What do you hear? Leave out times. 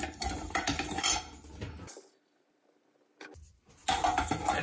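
Clicking, scraping and rubbing of a light bulb being twisted out of its socket inside a recessed shower light fixture, with hand and fixture handling noise.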